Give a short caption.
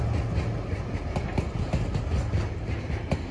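Diesel-hauled freight train passing close by.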